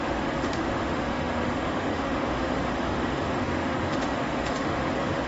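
A few faint, short clicks, singly and in pairs, over a steady low room hum.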